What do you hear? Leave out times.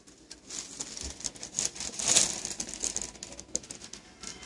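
Rustling and brushing of clothing against the handheld camera's microphone.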